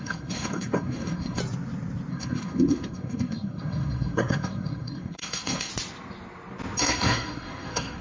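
Wet sweet potato leaves rustling as they are dropped into a stainless steel pot, with scattered soft clicks, over a steady low hum. Sharp metal clatters come about two-thirds of the way through and again shortly after, as the steel lid goes on and the pot is set on the gas stove.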